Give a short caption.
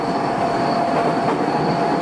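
JR East E217 series electric train with a Mitsubishi IGBT-VVVF inverter running at a steady pace: continuous rolling noise with a flat, steady whine through most of it and a few knocks from the rails.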